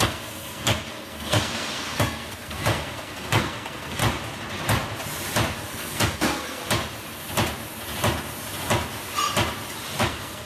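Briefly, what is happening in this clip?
CNC turret punch press punching a steel sheet into perforated mesh.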